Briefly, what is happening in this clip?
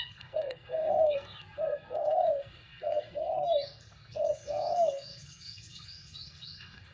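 A dove cooing.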